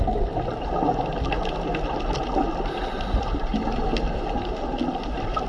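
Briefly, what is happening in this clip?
Underwater ambience heard through a camera's waterproof housing: a steady low rush of water noise with faint crackling.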